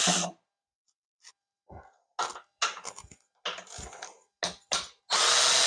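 A handheld power tool runs, stopping about half a second in, then runs again for about a second near the end, with short clicks and knocks of metal parts in between. It is spinning out bolts on the case of a TH400 automatic transmission during teardown.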